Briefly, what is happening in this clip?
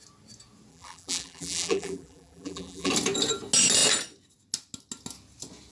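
Light metallic clinks and scrapes as a turned metal ring is handled and taken out of a lathe's three-jaw chuck.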